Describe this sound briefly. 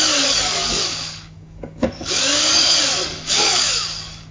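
Cordless drill with a small bit boring shallow pilot holes for hinge screws in wood.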